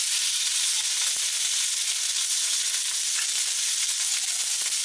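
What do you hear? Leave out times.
Marbled beef steak searing on a hot carbon-coated Daiso iron griddle, sizzling steadily, with a few sharp pops now and then.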